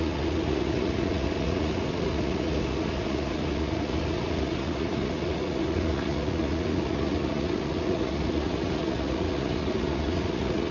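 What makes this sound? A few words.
mechanical hum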